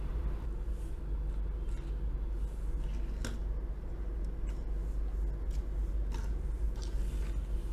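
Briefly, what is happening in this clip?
Light clicks and scrapes from a small die-cast metal toy truck being handled and rolled on a tabletop, over a steady low hum.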